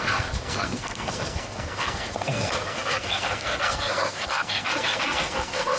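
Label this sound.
dog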